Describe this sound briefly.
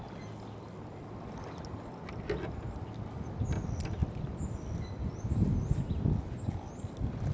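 Scattered clicks and handling noise as pliers work a hook free from a small catfish's mouth, over low rumble.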